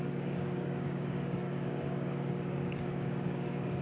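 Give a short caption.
Steady machine hum made up of several fixed low tones, unchanging throughout.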